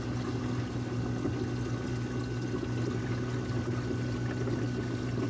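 Water running and trickling steadily in a reef aquarium sump, over a steady low hum from the aquarium's pumps and equipment.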